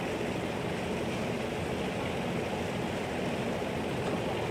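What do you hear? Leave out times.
Hyundai 220LC crawler excavator's diesel engine running steadily under load while its bucket digs out a drain trench.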